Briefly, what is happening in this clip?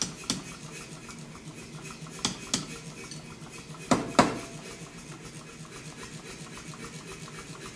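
Power hammer blows on a hand-held top tool set on red-hot steel over the lower die. Short, sharp metallic strikes come singly or in quick twos and threes.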